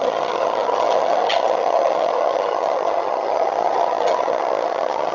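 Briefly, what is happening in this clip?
O-gauge model PCC streetcars (MTH Proto-Sound 3) running on three-rail track, a steady rumble of wheels and motors, with a couple of sharp clicks.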